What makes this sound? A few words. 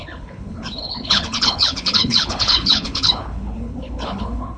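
finch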